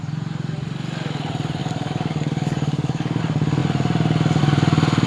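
Hero Passion motorcycle's single-cylinder four-stroke engine running at a steady speed as the bike approaches, growing gradually louder; the engine note eases just before the end.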